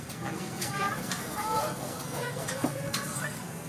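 Indistinct chatter of several people over a steady low background rumble, with one sharp knock about three seconds in.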